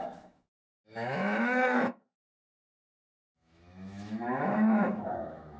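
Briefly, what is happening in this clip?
Cows mooing: three separate moos.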